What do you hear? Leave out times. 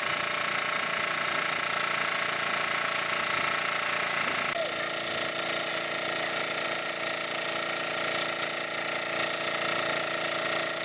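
Engine of a large-capacity water pump running steadily at an even pitch.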